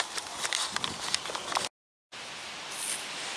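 Irregular clicks, knocks and rustles of a handheld camera being carried along, with footfalls, stopping abruptly a little past halfway; after a brief gap of silence, a steady hiss of wind on the microphone.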